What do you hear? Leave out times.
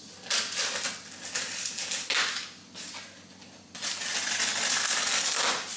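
Packing tape on a cardboard shipping box being cut with scissors and torn off, and the box flaps pulled open.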